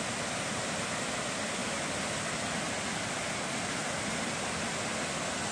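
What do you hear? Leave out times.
Steady rushing water of a rocky mountain stream and its small waterfalls pouring over boulders.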